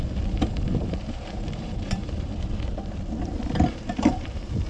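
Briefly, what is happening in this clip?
Bicycle being ridden on a paved path: a steady low rumble of riding, with many sharp clicks and rattles from the bike scattered throughout.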